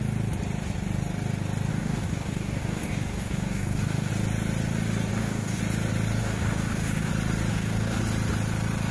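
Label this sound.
tractor engine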